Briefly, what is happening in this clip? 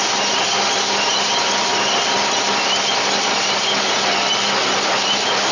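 John Deere 336 small square baler running steadily as it picks up and bales hay, behind a John Deere 3020 tractor's engine, an even machine noise with a constant hum throughout.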